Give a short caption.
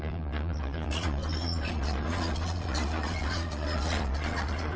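Caterpillar 320BL crawler excavator travelling: a steady low diesel engine drone with its steel tracks clanking and rattling in quick, irregular knocks.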